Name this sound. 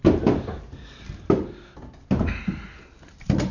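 firewood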